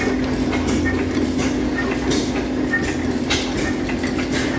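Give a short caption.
Antique stationary gas engines running: a regular ticking and rhythmic clatter of valve gear over a steady hum.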